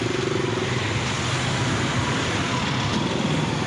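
Street traffic, loud and steady, with the engine of a motor vehicle passing close by, its hum rising in pitch in the first second and again near the end.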